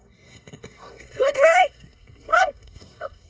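Corgi barking: three loud, short, high yips in the middle, two close together and then a third, with a fainter one near the end.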